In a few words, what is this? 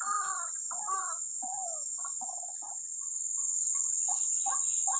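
waterhen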